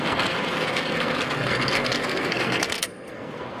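A coin rolling around a spiral coin-donation funnel, a steady rolling whirr that stops suddenly about three seconds in as the coin drops through the centre hole.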